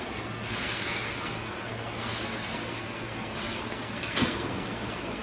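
Hankyu commuter train standing at the platform with a steady low hum from its equipment, broken by several short hisses of air. A single sharp clack about four seconds in is the loudest sound.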